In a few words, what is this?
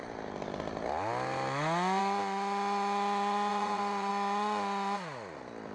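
chainsaw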